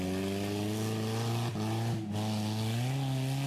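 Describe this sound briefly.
Off-road vehicle engine revving hard and unevenly, its pitch rising and falling again and again as it works up the trail.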